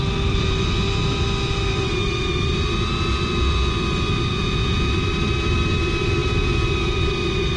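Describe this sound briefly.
Drone's electric motors and propellers whining at a steady pitch over rushing wind noise.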